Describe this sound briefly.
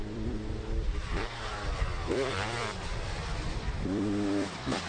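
Sidecar motocross outfit's engine revving hard, its pitch climbing and dropping again and again with the throttle.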